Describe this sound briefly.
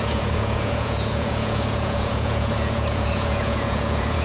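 Passing river excursion ship's engine giving a steady low drone.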